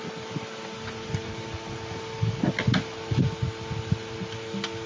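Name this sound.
clicks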